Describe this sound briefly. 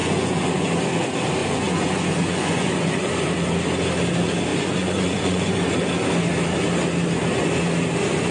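Rice combine harvester's diesel engine running steadily, a constant low drone with the dense mechanical clatter of the working machine over it.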